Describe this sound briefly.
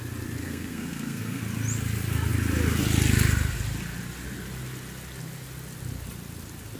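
Steady rain falling on a wet road while a motorbike approaches and passes close by.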